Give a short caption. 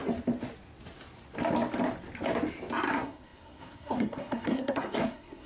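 Plastic M50 intake manifold knocking and scraping against the engine as it is set into place by hand, in several short bouts of clunks and rubbing.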